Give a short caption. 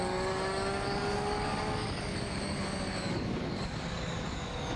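Yamaha MT-09's three-cylinder engine pulling under acceleration.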